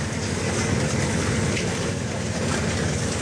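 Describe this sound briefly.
Engine of a watermelon-harvesting rig running steadily, powering its conveyor belt.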